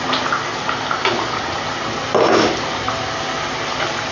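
Cooked saag being scraped from a bowl into a clay pot of chicken curry, with small clicks of a wooden spoon against the pot over a steady low hiss from the pot; about two seconds in comes one loud wet thud as the greens drop in.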